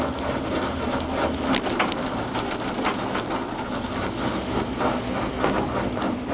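Ride noise inside a Poma eight-seat detachable gondola cabin running along its haul rope: a steady rumble with scattered clicks and rattles.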